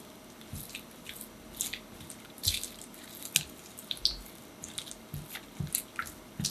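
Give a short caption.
Spatula working beaten egg into thick coffee choux paste in a glass bowl.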